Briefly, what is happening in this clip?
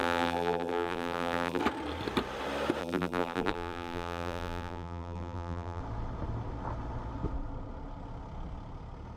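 A Mercedes Sprinter 4x4 van's engine running at low speed while the van crawls over a rocky trail, with rough crunching and scattered knocks from the tyres and rocks.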